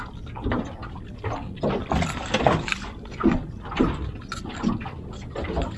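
Small waves slapping against an aluminum boat's hull in irregular splashes, about one every half second to second.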